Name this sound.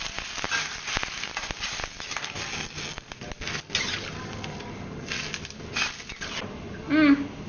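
sizzling wok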